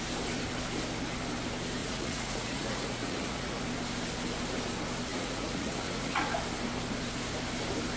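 Steady running and bubbling water from aquarium filters and air pumps, with a low steady hum. One sharp click about six seconds in.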